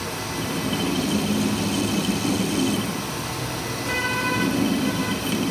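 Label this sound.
lathe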